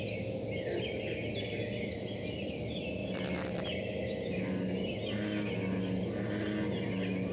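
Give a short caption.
Distant metal casting plant running: a steady industrial hum with a held higher tone, under a dense layer of high chirping.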